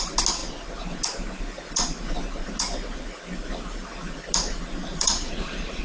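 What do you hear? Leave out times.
Computer mouse buttons clicking at irregular intervals, often in quick pairs, over a faint steady low hum.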